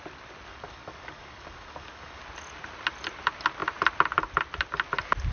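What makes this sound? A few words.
pots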